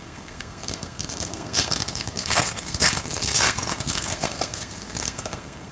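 Foil wrapper of a trading-card pack being torn open and crinkled: a quiet crackling rustle that starts about half a second in and stops about five and a half seconds in.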